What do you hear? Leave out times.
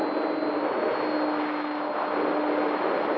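Fixed-wing model UAV's propeller motor heard from its onboard camera during takeoff and climb.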